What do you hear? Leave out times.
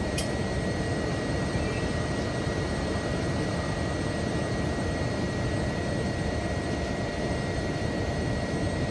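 Boeing 787-10 jet engines running steadily: a constant rushing noise with a thin high whine over it.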